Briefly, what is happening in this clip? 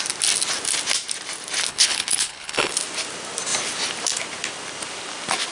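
A plastic pry tool scraping and levering at a Nexus 7's cracked, glued-down front glass, with many small sharp clicks and crackles of the broken glass and adhesive giving way.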